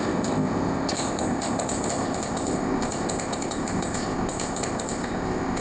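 Computer mouse buttons clicking in quick, uneven runs of light clicks, often in close pairs, as the eraser is applied in short strokes. A steady low electrical hum runs underneath.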